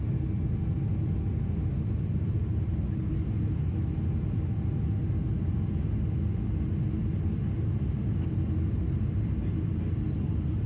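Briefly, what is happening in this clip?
Cabin noise of a Boeing 777-300ER climbing out just after takeoff: its GE90 engines at climb power and the rushing airflow, heard from a seat over the wing as a loud, steady low drone.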